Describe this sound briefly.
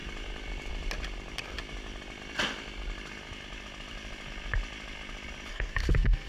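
Curved hand pruning saw cutting dry palm frond bases.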